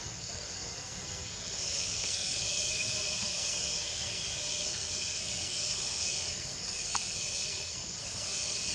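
Steady high-pitched drone of forest insects, louder from about one and a half seconds in, with one sharp click about six and a half seconds in.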